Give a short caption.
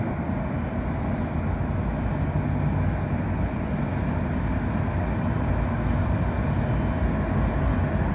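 Distant jet engines of a taxiing Airbus A330-300 running at idle.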